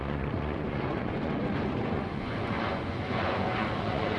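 Boeing 777's twin jet engines climbing out after takeoff: loud, steady jet noise, with a faint steady whine coming in after about three seconds.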